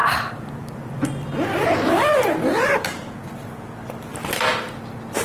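Hands working at an opened hard-shell carry-on suitcase: rustles of its fabric lining and a short zip from an inner compartment, with a few brief rising-and-falling pitched sounds in the middle and a short loud low sound near the end.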